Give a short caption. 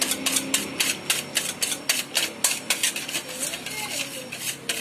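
Wire whisk beating eggs in a stainless steel bowl.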